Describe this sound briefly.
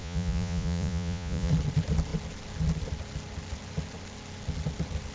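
Steady electrical hum and hiss from a webcam microphone.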